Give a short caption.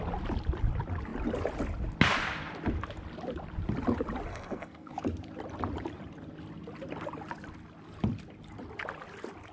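Kayak paddling: the paddle blades dipping and splashing, with water dripping, at an irregular pace.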